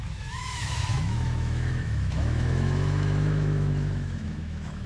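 Snowmobile engine revving up and easing off as the machine rides and turns on snow, its pitch rising then falling and loudest past the middle. About a second in, a higher whine drops in pitch as the FPV drone flies past.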